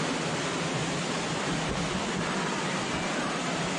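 Steady rush of falling water from a waterfall, with a couple of faint thuds about two seconds in.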